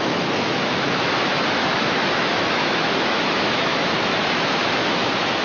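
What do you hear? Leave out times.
Steady rushing of the Lammer river and its waterfalls pouring through a narrow rock gorge, its tone shifting slightly a few times.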